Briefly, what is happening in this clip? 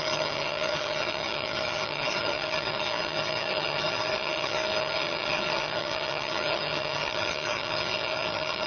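Portable upholstery extractor (spot cleaner) running steadily with a constant whine, its nozzle sucking dirty cleaning solution out of a cloth car seat.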